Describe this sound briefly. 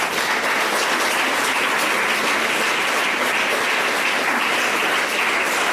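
Audience applauding.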